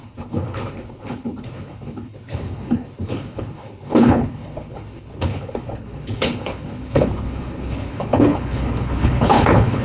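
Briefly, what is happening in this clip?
Clicks and knocks of plastic and metal parts being handled as an LED TV is taken apart and its LCD panel lifted out of the back housing.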